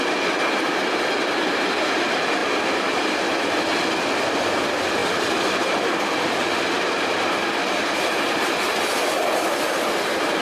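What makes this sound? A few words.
train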